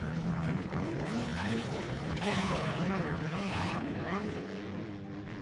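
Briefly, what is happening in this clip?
Several motocross bikes' engines revving hard.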